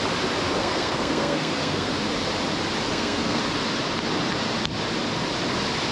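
Steady rushing noise, with one short click about four and a half seconds in.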